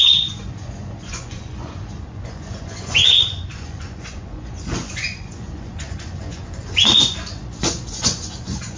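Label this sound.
canary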